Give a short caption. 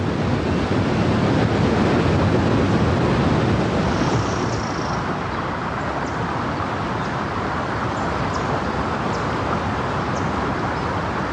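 Steady rushing noise of churning river water and wind, with a few faint high chirps.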